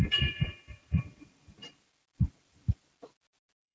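A few faint, dull thumps at irregular intervals, with faint high tones over the first second.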